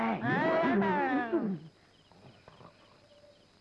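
A man's long, drawn-out groan lasting about two seconds and wavering up and down in pitch, followed by quieter background.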